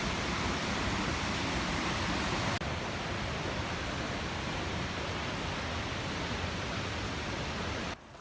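Vernal Fall's water crashing down, heard close by as a steady, loud rush. Near the end it cuts suddenly to a much quieter rush.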